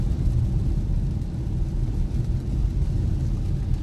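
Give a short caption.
Cabin sound of a Tesla electric car driving in heavy rain: a steady low rumble of tyres on the wet road, with rain on the car and a few louder bumps now and then.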